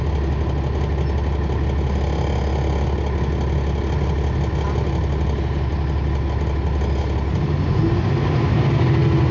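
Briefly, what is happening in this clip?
Cummins ISL9 inline-six diesel of a NABI 40-SFW transit bus, heard on board.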